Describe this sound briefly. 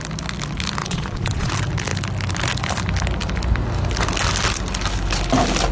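Bubble wrap and clear plastic zip bags crinkling and rustling as they are handled and lifted out of a cardboard box, in uneven bursts with short pauses.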